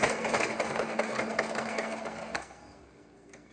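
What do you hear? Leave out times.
Singer electric sewing machine stitching ribbon and fringe trim onto a shirt, in two runs.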